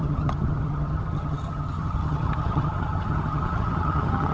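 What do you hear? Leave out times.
Wind rumbling on the microphone.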